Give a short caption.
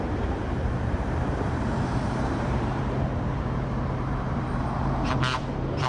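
Lorries and cars passing slowly in a convoy, their diesel engines running steadily.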